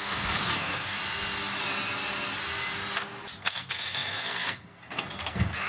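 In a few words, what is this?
drill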